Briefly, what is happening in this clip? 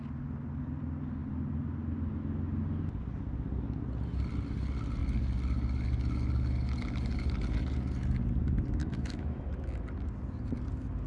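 A steady low motor drone that slowly grows louder.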